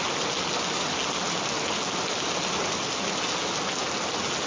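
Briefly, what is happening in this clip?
Steady, even rain falling: a constant hiss of many drops with no single splash standing out.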